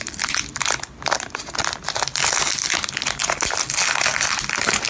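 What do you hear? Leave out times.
Foil wrapper of a Pokémon booster pack being crinkled and torn open by hand.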